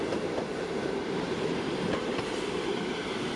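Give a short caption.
Passenger sleeping cars rolling past as a departing train gathers way, steel wheels running on the rails.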